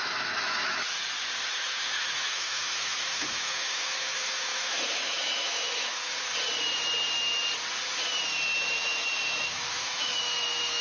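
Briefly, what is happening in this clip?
Metal lathe running with a steady whine, its chuck spinning while a cutting tool turns a mild steel blank.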